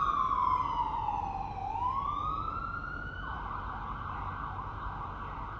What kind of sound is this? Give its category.
Sound effects > Vehicles